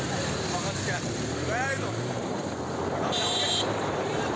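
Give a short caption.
Motorcycle engines running while riding.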